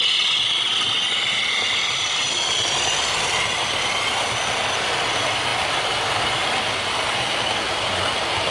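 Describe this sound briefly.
OO gauge model diesel locomotive's DCC sound decoder playing diesel engine sound through its small onboard speaker as the train runs past, mixed with wheel noise on the track.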